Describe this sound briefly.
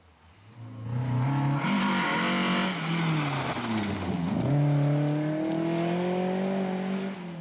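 Three rally cars, one after another, driving hard through a gravel-stage bend, each engine revving up and down in pitch as it passes, among them a BMW E30 M3's four-cylinder. The passes are cut together, each breaking off suddenly.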